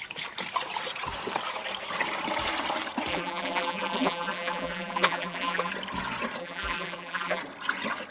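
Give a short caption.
Frying oil pouring from a 5-gallon carton into the empty metal tank of a 4-gallon Cajun fryer, a steady splashing pour.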